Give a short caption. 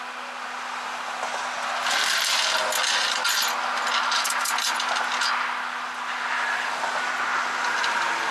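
Light metallic clinking and rattling on and off through the first two-thirds, over the steady noise of highway traffic.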